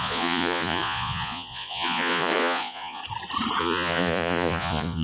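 Small waves washing up a sandy shore and draining back: a rushing wash that eases about two seconds in and swells again about a second later.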